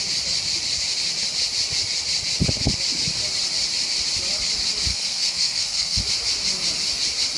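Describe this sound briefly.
Cicadas singing: a steady, fast-pulsing, high-pitched chorus.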